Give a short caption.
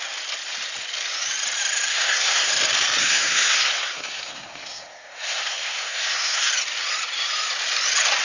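Traxxas Slash rear-wheel-drive RC truck's brushless electric motor whining at high revs in several long throttle surges, the pitch rising and falling with each one.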